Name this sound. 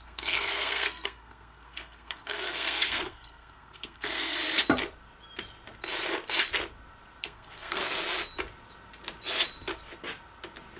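cordless drill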